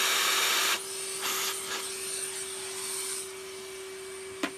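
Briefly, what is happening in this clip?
Vacuum cleaner switched on.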